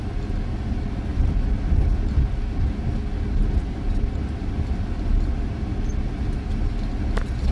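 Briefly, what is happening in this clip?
Steady low rumble of a vehicle driving along a sand beach, heard from inside the cab: engine and tyre noise at a constant pace.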